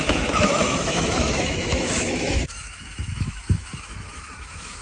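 A scale RC crawler's electric motor and drivetrain running as the truck churns through deep snow close by. It cuts off suddenly a little over halfway, leaving a quieter stretch with a few low thumps.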